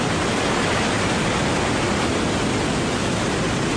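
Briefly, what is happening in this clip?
Swollen, muddy river in wet-season flood rushing over rapids and a low waterfall: a steady, even rush of churning whitewater.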